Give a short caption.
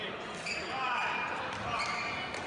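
Badminton play on an indoor court: sharp racket hits on the shuttlecock and short shoe squeaks on the court floor, over voices around a reverberant sports hall.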